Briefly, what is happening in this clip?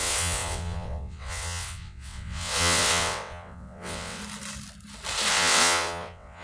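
A soapy foam sponge soaked with lather, squeezed hard in a gloved hand.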